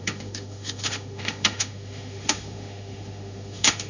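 Light, irregular clicks and ticks of a small screwdriver against the plastic cable connectors and casing of an opened laptop as the ribbon-cable connections are released, with one sharper click near the end.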